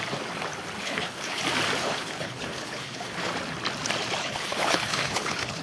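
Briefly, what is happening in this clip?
Shallow lake water splashing and lapping around a wading, swimming dog.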